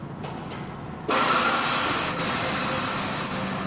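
A machine starts up suddenly about a second in and keeps running with a steady rushing noise and a faint whine, easing off slightly.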